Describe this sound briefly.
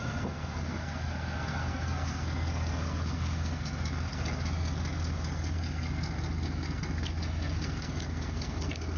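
A 1972 Chevrolet pickup's engine idling steadily.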